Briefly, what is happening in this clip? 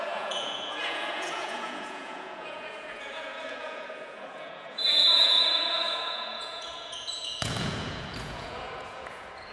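Indoor futsal game: the ball being kicked and bouncing on the hall floor and players calling out, all echoing in a large sports hall.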